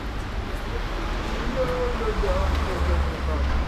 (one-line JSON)
{"title": "Ascolto il tuo cuore, città. I listen to your heart, city. Several chapters **SCROLL DOWN FOR ALL RECORDINGS** - “Outdoor market on Monday in the square at the time of covid19”: Soundwalk", "date": "2020-11-30 12:11:00", "description": "“Outdoor market on Monday in the square at the time of covid19”: Soundwalk\nChapter CXLV of Ascolto il tuo cuore, città. I listen to your heart, city.\nMonday, November 30th 2020. Walking in the outdoor market at Piazza Madama Cristina, district of San Salvario, more then two weeks of new restrictive disposition due to the epidemic of COVID19.\nStart at 00:11 p.m. end at 00:32 p.m. duration of recording 30:49”\nThe entire path is associated with a synchronized GPS track recorded in the (kml, gpx, kmz) files downloadable here:", "latitude": "45.06", "longitude": "7.68", "altitude": "245", "timezone": "Europe/Rome"}